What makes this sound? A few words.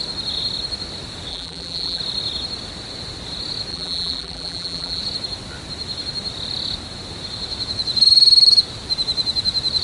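cricket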